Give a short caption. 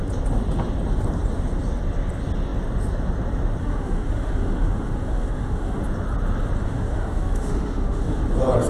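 Steady low rumble of room noise in a large auditorium, with indistinct murmured conversation in the background.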